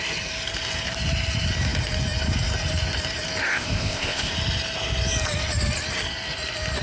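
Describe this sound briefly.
Small geared electric drive motor of a 1:16 scale RC Ford GPA amphibious jeep whining steadily as the model drives over concrete and dirt.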